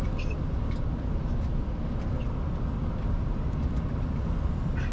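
Steady low road and engine rumble heard from inside a vehicle's cabin while driving.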